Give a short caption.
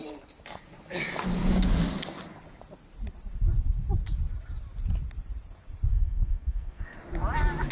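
A man yelling from high up on a giant rope swing as he swings out and back.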